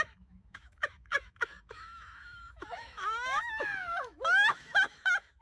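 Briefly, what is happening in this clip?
A woman's high-pitched shrieking laughter in quick short bursts.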